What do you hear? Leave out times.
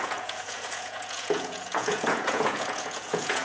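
Crizaf S4600 roller separator running, with small hard plastic moulded pieces clattering densely over its turning rollers and dropping through into the box below.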